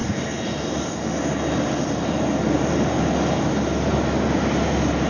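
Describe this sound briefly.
Boeing 747-400D jet engines running at idle, a steady roar with a high whine, while the airliner is pushed back by a tug.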